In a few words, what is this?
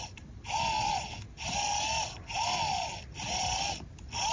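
gear train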